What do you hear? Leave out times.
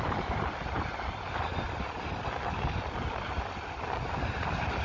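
Steady wind rush and road and engine noise from riding along a busy road.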